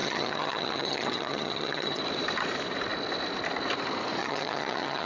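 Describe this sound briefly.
Steady wash of surf and wind over the microphone.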